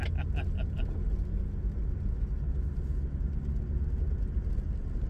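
Four-wheel drive's engine and tyres driving on a gravel road, a steady low rumble heard from inside the cabin.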